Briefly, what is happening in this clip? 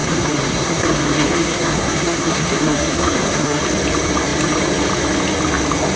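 A pot of bitterleaf soup boiling on a gas burner: a steady rush of bubbling and flame hiss with faint little pops throughout.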